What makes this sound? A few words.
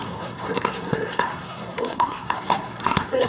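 pickleball paddle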